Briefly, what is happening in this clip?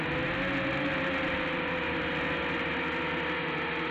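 JD168 quadcopter's four small electric motors and propellers whining steadily, picked up close by its own onboard camera's microphone; the pitch wavers up and down as the throttle changes.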